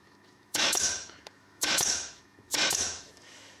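Pneumatic upholstery staple gun firing three times, about a second apart, each a sharp crack that trails off over about half a second, as staples are driven through a plastic back tack strip.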